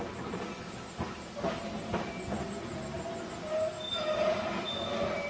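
Electric tram running along its track, wheels squealing with wavering high tones that grow stronger in the second half, over a steady rumble. A few sharp clicks from the wheels passing over rail joints come about one and a half seconds in.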